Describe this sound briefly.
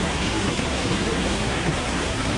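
Rushing water of a small river waterfall and rapids pouring over granite ledges.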